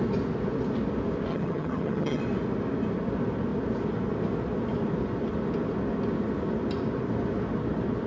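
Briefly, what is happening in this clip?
Propane gas forge burner running steadily, an even rushing noise.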